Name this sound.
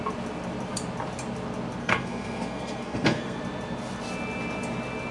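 rolling pin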